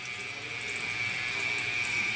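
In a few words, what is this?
water tap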